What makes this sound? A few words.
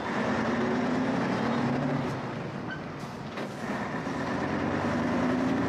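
truck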